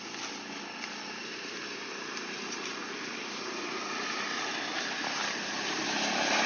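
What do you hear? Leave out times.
A motor vehicle engine passing.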